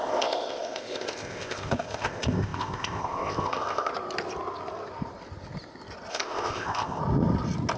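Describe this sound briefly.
Skateboard wheels rolling over a concrete skatepark bowl, swelling and fading as the rider carves. Scattered sharp clicks and clacks come from the board.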